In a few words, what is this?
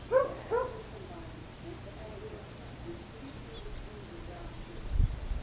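cricket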